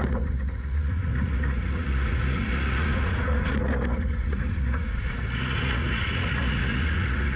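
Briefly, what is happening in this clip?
Demolition derby car's engine running loud and steady, heard from inside the car, with a few sharp knocks.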